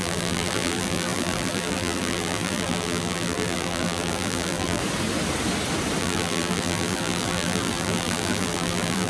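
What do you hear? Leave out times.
Water churning steadily in an indoor spa pool, stirred by hydromassage jets and air bubblers, with a wall spout pouring into it. It makes an even, unbroken rushing hiss.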